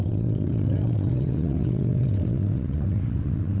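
A motor vehicle engine running close by in street traffic: a steady low rumble.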